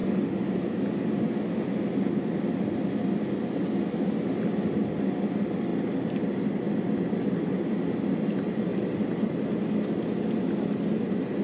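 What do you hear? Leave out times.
Airbus A320 cabin noise heard from a window seat over the wing while the airliner taxis: the jet engines run at low taxi thrust as a steady, even low hum.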